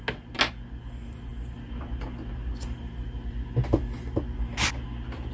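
A few faint, sharp clicks and taps of small hand tools, tweezers and a small flathead screwdriver, against the plastic gauge-cluster housing and its flexible circuit, scattered over a low steady hum.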